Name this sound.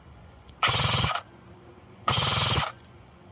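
airsoft gun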